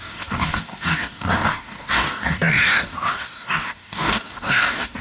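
Hunting dogs growling as they bite and tug at a freshly killed badger, in short irregular bursts, the loudest a little before halfway through.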